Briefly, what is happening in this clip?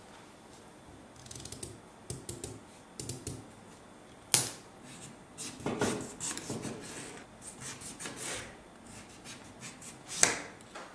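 A small kitchen knife pares the hard rind off a slice of pumpkin in irregular crunching, scraping cuts, with a few sharp clicks among them.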